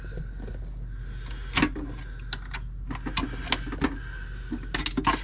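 Scattered light clicks and knocks of hard plastic being handled, as the clear water reservoir of a Keurig K-Express coffee maker is taken off and turned over in the hands, over a steady low hum.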